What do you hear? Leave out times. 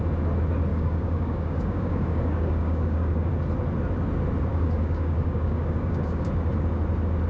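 Steady cabin noise inside an Airbus A319 with its engines running: an even rush of air and engine sound over a strong low hum.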